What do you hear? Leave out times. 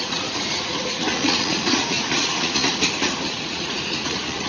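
Freight train cars (tank cars and covered hoppers) rolling past, their steel wheels clacking over rail joints over a steady rumble.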